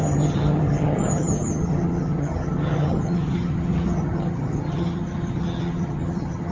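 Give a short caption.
Steady low rumble of distant highway traffic, easing off a little, with brief high bird chirps scattered through it.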